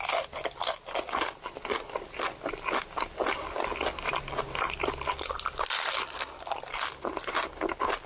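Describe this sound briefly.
Crunching and chewing of a hard-shell taco: a steady run of crisp crunches, with a few louder bites along the way.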